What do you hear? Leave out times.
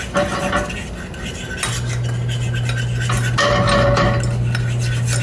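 A utensil stirring and scraping in a small pot of pan sauce made from steak juices and butter.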